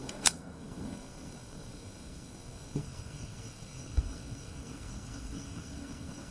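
Two sharp clicks about half a second apart as a handgun is handled and cocked. Then a steady background with crickets chirping in a fast, even rhythm.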